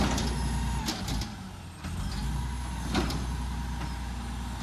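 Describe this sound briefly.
Diesel garbage truck revving its engine to drive the hydraulic packer as it compacts a load of yard waste. The engine rises and drops back several times, with a faint whine and scattered sharp clanks.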